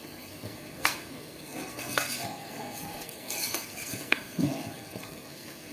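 Sesame seeds rustling in a small plastic bowl as a flattened rice-flour dough piece is pressed and turned in them, with a few sharp clicks.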